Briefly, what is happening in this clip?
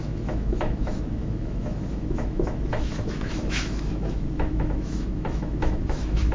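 Whiteboard marker drawing on a whiteboard: many short, irregular strokes as lines and symbols are drawn, over a faint steady low hum.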